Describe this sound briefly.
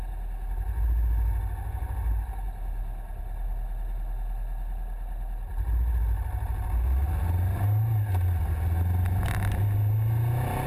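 2013 Honda CBR500R's parallel-twin engine running through a Two Brothers aftermarket exhaust, heard from the bike itself. It rises and falls with the throttle while slowing in traffic.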